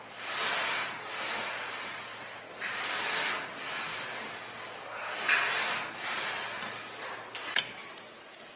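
Power leg press machine being worked through repetitions, giving a rasping, sliding rush about once a second. A sharp knock comes near the end.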